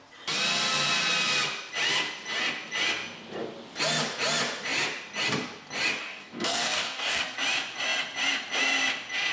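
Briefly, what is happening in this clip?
Cordless drill driver running in a string of short bursts, driving screws into a chipboard panel.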